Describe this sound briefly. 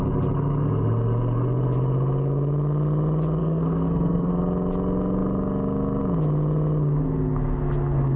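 2021 Nissan Titan Pro-4X's 5.6-litre V8 heard at the exhaust tip through Flowmaster Super 10 mufflers joined by an X-pipe, while driving.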